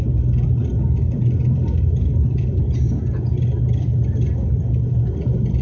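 IndiGo ATR 72-600's Pratt & Whitney PW127 turboprop engines and propellers at takeoff power, heard inside the cabin during the takeoff roll: a loud, steady low propeller drone over a noisy roar.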